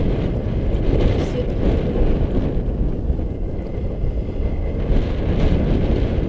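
Wind buffeting the microphone in a steady low rumble, with light splashing of hands working a mesh shrimp trap in shallow water, twice a little louder.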